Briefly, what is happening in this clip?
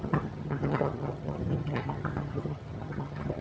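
Metal spoon scooping orange-juice syrup from a small steel saucepan and pouring it over a sponge cake: soft, scattered clinks and taps of spoon against pan.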